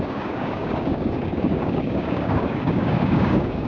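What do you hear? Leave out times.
Off-road vehicle running along a trail, with wind buffeting the microphone over a steady rumble.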